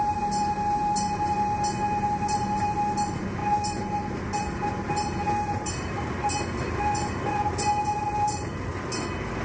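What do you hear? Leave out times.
Open-sided passenger train running along its track.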